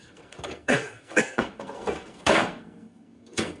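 Clunks and rattles from a dishwasher drawer and its wire dish rack being handled and pulled out, with four sharp knocks spread about a second apart.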